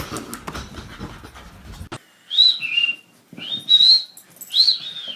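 A dog gives three high-pitched whines that glide up and down, each under a second long, starting about two and a half seconds in. Just after the start there is a single thump.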